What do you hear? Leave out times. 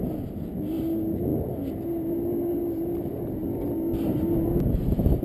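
Low rumbling wind on the microphone.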